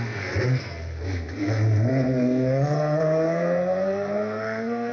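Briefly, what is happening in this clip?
Renault Clio rally car's engine.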